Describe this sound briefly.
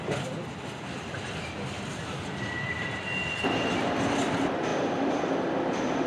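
Freight train wagons rolling past on the rails.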